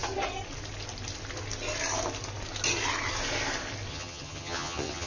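A spoon stirring a thick, creamy chicken masala in an aluminium kadhai over a gas flame, the oil sizzling under it in a steady crackle with swishing strokes of the spoon. There is one sharper click about three seconds in.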